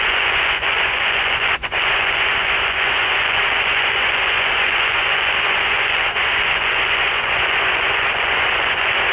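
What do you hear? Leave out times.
Steady, even static hiss on a narrow radio-type audio channel, with no voice transmitting.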